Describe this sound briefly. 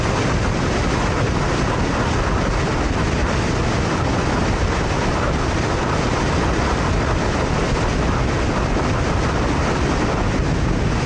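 Steady wind roar on the microphone of a Honda VTR250 motorcycle cruising at highway speed, around 105–115 km/h, mixed with engine and road noise.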